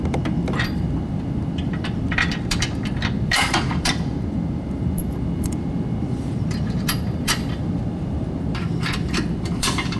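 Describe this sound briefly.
Steel bolt, washers, nut and bracket clinking and clicking against a Jeep JK's frame as they are fitted by hand: scattered light clicks.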